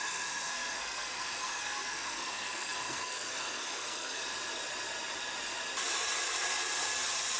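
Comgrow Z1 Pro 20 W diode laser module running while it cuts plywood: a steady fan rush with a couple of faint steady whines, stepping suddenly louder about five and a half seconds in.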